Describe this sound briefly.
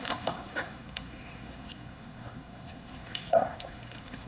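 Metal apple corer twisted and pushed into the core of a raw cabbage, crunching and tearing the dense stalk in short bursts with quiet gaps between.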